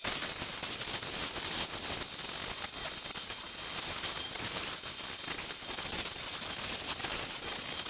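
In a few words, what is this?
cabbing machine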